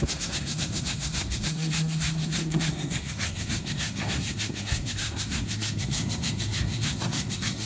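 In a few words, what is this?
scrub brush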